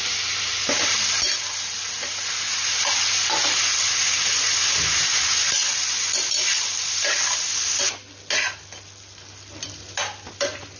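Chicken pieces with onion and ginger-garlic paste sizzling in oil in a steel pan, stirred and scraped with a steel spatula, with scattered clinks of metal on metal. The sizzle drops away about seven and a half seconds in, leaving a few sharp spatula knocks.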